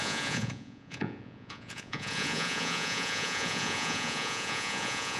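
Power tool spinning the caliper bracket bolts down. It runs briefly about a third of half a second in, gives a couple of short bursts, then runs steadily from about two and a half seconds in as the bolts run down before final torque.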